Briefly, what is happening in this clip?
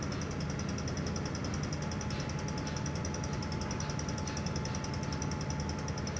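Mobile crane's diesel engine running steadily at an even speed as it lifts rail panels, with a steady high-pitched whine above the engine note.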